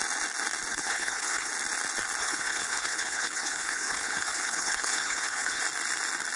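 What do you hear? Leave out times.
EENOUR MIG120L semi-automatic welder running a bead with gasless flux-cored wire: the arc gives a steady, even crackling sizzle with no breaks.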